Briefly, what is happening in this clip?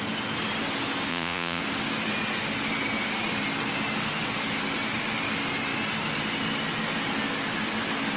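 Bao Yuan Tong CNC laser cutter running while cutting a sheet.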